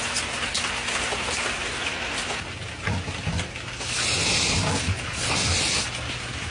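Gunpowder on paper burning: faint crackles and ticks, then a soft hissing flare for a second or two as a match sets off the powder. Near the end the sound cuts off suddenly to a steady low hum.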